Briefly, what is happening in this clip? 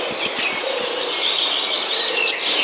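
Nature ambience of crickets and birds.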